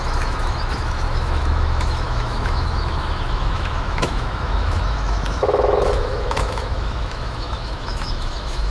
all the mornings of the ... - mar 3 2013 sun
Maribor, Slovenia, 3 March 2013, ~09:00